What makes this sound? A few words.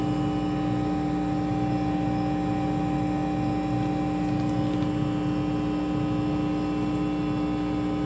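guitar amplifier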